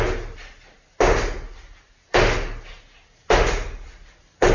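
Medicine ball thrown against a wall in a steady rhythm: five heavy thuds about a second apart, each with an echo that dies away before the next throw.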